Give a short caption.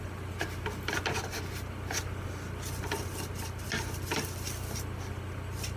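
Watercolour brush bristles scrubbing and swirling in the paint pans of a watercolour palette, mixing yellow and brown into a sand colour, with scattered light taps of the brush against the palette.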